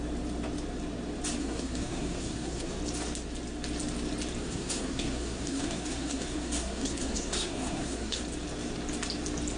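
Starch-battered milkweed seedpods deep-frying in hot oil in a small pan: a steady sizzle with scattered sharp pops and crackles.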